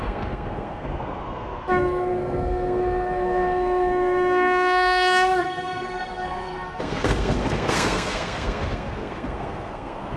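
Train horn sounding one long, steady note for about four seconds, with a slight dip in pitch as it ends, over the rumble of a passing train.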